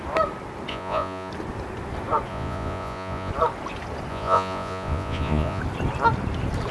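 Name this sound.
goose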